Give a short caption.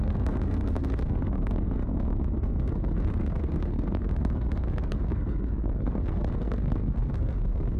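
SpaceX Falcon Heavy's 27 Merlin engines heard during ascent: a loud, steady low rumble with crackle.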